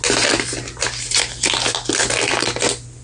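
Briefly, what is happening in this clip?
Foil wrapper of an NBA Hoops trading-card pack being torn open and crinkled by hand.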